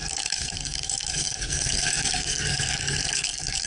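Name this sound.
wind and rain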